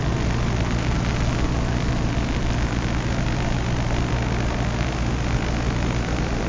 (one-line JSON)
{"title": "crackling high voltage wires", "date": "2011-09-26 16:40:00", "description": "actually they are difficult to record, cause high voltage field around just makes my to act in wild ways, overload...", "latitude": "55.55", "longitude": "25.56", "altitude": "101", "timezone": "Europe/Vilnius"}